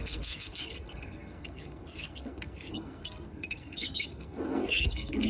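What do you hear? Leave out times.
Budgerigars and chicks chirping.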